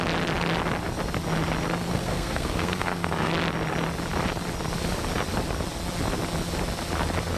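SimToo Dragonfly drone's propellers humming steadily in flight, mixed with wind buffeting the microphone.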